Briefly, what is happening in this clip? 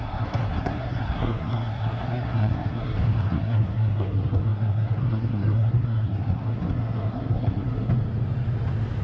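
Casey Jr. Circus Train ride cars rolling along narrow-gauge track, a steady low rumble throughout.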